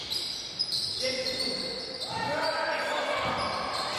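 Live basketball play in a reverberant gym: a ball bouncing on the wooden floor, sneakers squeaking in short high chirps, and players' voices calling out.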